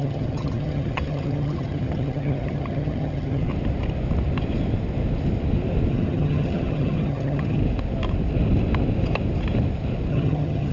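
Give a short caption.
Car driving slowly: a steady low rumble of road, tyre and engine noise, with a few faint clicks and rattles.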